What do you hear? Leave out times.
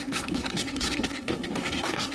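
Small plastic spoon stirring a wet candy-powder mix in a clear plastic tray: quick, irregular scraping and clicking of plastic on plastic as the powder is worked into a foamy slime.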